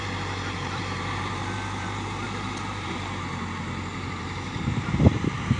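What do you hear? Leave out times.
Case 580K backhoe loader's diesel engine running steadily as the machine moves.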